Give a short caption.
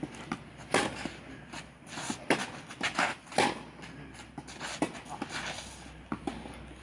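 Tennis rally on a clay court: sharp pops of the ball struck by racket strings.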